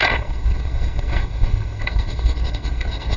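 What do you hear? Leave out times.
Wooden colored pencils clicking and rattling against each other as one is picked from a loose pile.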